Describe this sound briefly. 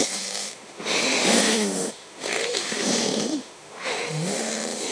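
A man and a baby blowing raspberries: a string of short buzzing lip trills, about ten of them, with brief pauses between.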